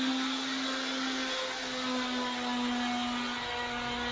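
An electric power tool's motor running steadily under a hiss, holding one pitch with only slight wavering.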